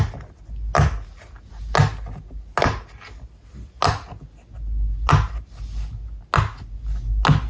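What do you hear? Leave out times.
Silicone pop it fidget toy: its bubbles are pressed one at a time, each giving a short sharp pop.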